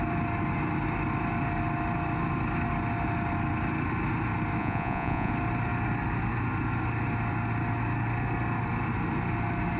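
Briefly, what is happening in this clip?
Snapper Pro SS100 36-inch stand-on commercial mower running steadily at mowing speed, its engine hum joined by a steady high whine.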